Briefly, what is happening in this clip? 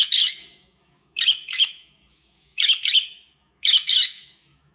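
Budgerigar chirping.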